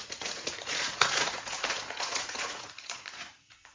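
Fizz drops (carbonation tablets) being handled in a small plastic pack and dropped into glass beer bottles: a rapid patter of small clicks and rustling that stops about three and a half seconds in.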